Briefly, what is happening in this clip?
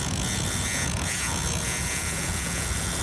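Avet fishing reel's drag buzzing in two spells as a hooked white sturgeon pulls line off against it, with a couple of short knocks. Underneath is a steady rumble of wind on the microphone.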